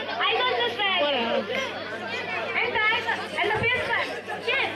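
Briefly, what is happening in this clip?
Children's voices talking and chattering over one another.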